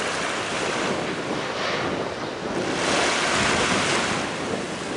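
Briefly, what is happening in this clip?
Small, gentle sea waves lapping and washing up on a sandy beach.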